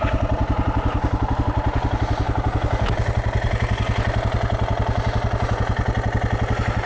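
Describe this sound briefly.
Royal Enfield Himalayan's 411 cc single-cylinder engine idling steadily, with even firing pulses and no revving.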